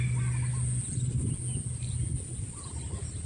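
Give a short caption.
Chickens clucking.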